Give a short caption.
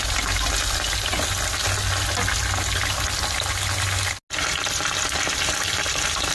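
Pieces of dried salted cá dứa catfish frying in hot oil in a pan: a steady sizzle full of small crackling pops.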